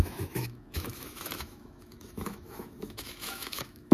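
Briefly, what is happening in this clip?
Cardboard boxes and bubble-wrap packaging being handled.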